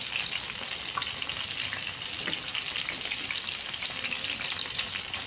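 Fish fillet pieces coated in flour and cornstarch frying in hot oil in a pan: a steady sizzle full of small crackles and pops.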